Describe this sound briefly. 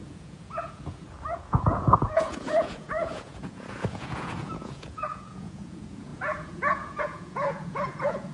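Zagar scent hounds giving tongue on a trail.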